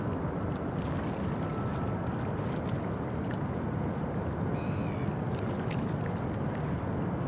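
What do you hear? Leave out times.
Steady low rumble of the cruise ship Oriana's machinery carrying across the harbour water as she manoeuvres.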